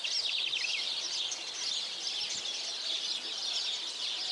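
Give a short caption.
Outdoor ambience of dense, continuous high-pitched chirping.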